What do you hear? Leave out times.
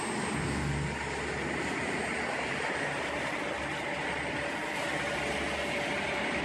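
Pilot boat under way in rough water: a steady engine rumble, wind buffeting the microphone in uneven gusts, and spray and waves splashing against the hull.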